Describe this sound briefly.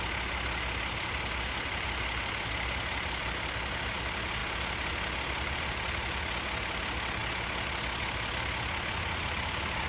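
Heavy diesel truck engines idling steadily.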